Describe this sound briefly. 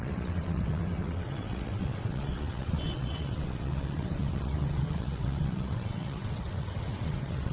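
Road traffic at a city intersection: motorcycles and cars passing, a steady low rumble of engines and tyres.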